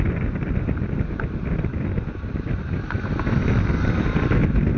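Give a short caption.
Wind buffeting the microphone on a Honda CB500 at speed, with the bike's parallel-twin engine running underneath.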